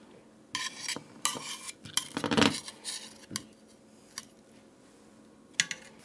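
Soft, scattered clinks and scrapes of a kitchen utensil against an enamelled pot as a seared cabbage wedge is set into the tomato braising liquid. The loudest scrape comes about two seconds in.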